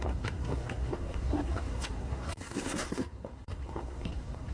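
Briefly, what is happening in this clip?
Close-miked eating of soy-sauce bibim noodles with sea snail meat: steady chewing and biting, with a few short slurps and wooden chopsticks clicking and scraping on the plate.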